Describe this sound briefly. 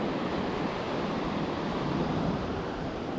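Small surf breaking and washing up over the sand, swelling and easing, with wind buffeting the microphone.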